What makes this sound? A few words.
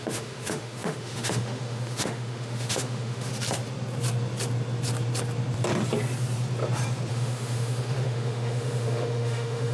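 knife chopping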